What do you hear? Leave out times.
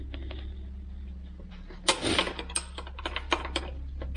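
Metal open-end wrench clicking against a hydraulic hose flare nut as it is worked tight: a few light clicks.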